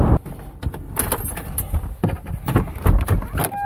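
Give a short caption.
Steady road and engine noise inside a pickup truck's cab while driving.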